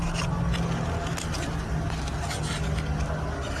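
Scissors cutting and scraping through an egg tray, with a few sharp clicks, the clearest about one and a half seconds in.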